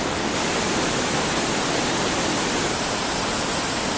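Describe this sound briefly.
Steady roar of whitewater pouring over the creek's bedrock drops.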